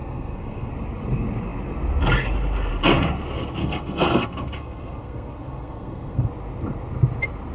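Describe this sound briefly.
Car traffic heard through a dashcam in the car.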